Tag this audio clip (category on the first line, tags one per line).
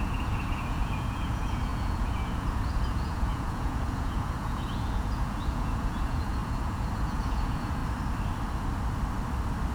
Soundscapes > Nature
alice-holt-forest
nature